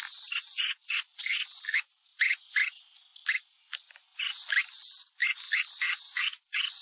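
Swiftlet lure call (suara panggil walet): recorded swiftlet twittering in rapid, high, buzzy chirps and trills, repeated in quick bursts over a thin high whistle. The bursts break up briefly about halfway through.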